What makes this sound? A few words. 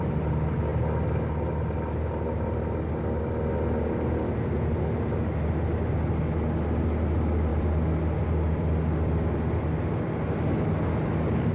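airplane engine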